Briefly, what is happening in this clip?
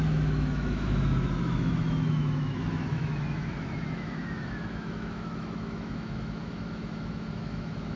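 Dodge Challenger SRT8's Hemi V8 on a chassis dyno just after a pull.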